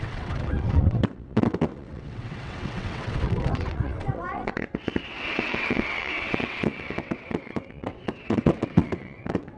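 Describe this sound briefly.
Fireworks going off in quick succession.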